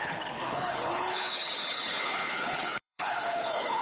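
Volleyball rally: sharp slaps of the ball being hit, over shouting voices of players and crowd. The sound cuts out completely for a moment about three seconds in.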